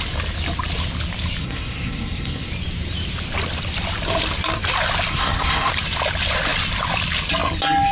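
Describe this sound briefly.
Water sloshing and splashing as a person wades through shallow, weed-choked pond water.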